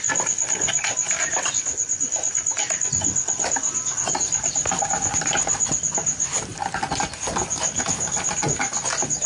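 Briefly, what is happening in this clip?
Cats play-fighting on a concrete floor: soft scuffling and pattering of paws, over a steady high-pitched trill.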